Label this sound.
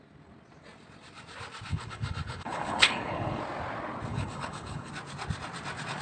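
bamboo rubbing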